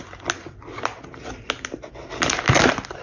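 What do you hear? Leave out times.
Plastic snack pouch crinkling and tearing as it is worked open, with irregular bursts of crackling throughout.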